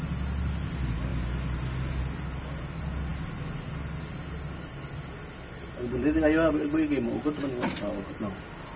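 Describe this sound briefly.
A steady, high-pitched chorus of chirping insects. A few short pitched calls cut in.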